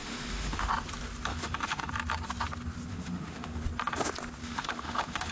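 Scattered light clicks and rattles of an e-bike's wiring and plastic connectors being handled and pulled out through the down-tube opening, in short clusters.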